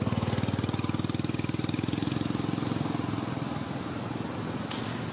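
A small engine running with a rapid, even pulse, loudest for the first few seconds and then easing off. A single sharp click about five seconds in.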